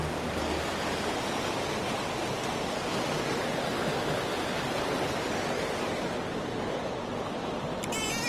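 Water from a decorative water feature rushing steadily as it runs down a zigzag channel instead of falling straight.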